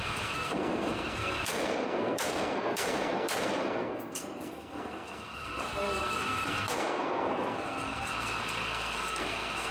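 5.56 rifle fired on an indoor range: four shots in quick succession, about two-thirds of a second apart, starting nearly two seconds in, then a single shot near seven seconds, each with a short echo off the range walls. Fainter shots fall in between.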